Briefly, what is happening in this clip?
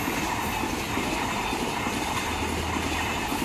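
Indian Railways LHB passenger coaches rolling past close by, wheels clattering on the rails.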